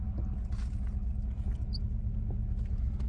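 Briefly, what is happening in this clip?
Vehicle engine running, heard as a steady low rumble from inside the cab.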